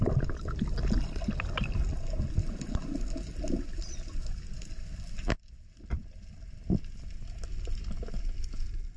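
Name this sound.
water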